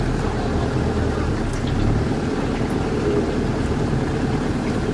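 Toyota 4x4's diesel engine idling, heard from inside the cab as a steady low hum.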